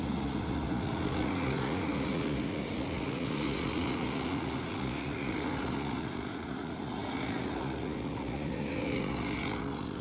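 Small racing kart engines running hard at high revs, several at once, in a steady drone that never lets up.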